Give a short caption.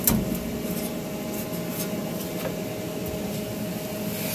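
A steady low background hum with a few faint light clicks of steel being handled as a magnetic welding square is set against a steel bracket.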